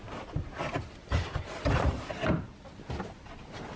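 Irregular handling knocks and scuffs as carpeted trunk trim panels and metal seat brackets are moved and fitted, about half a dozen short thuds with the loudest about two seconds in.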